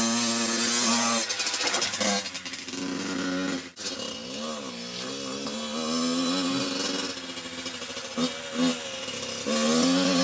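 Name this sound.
dirt bike engine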